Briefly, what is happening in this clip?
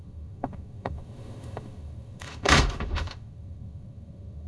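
A few light knocks and two louder thumps.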